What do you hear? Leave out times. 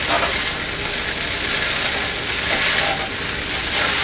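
Rotini pasta with bacon and egg sizzling steadily in a hot nonstick frying pan as it is stirred with a spatula.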